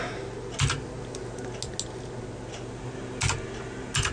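Computer keyboard keys pressed a few separate times, three firmer presses and some lighter clicks between them, over a faint steady hum.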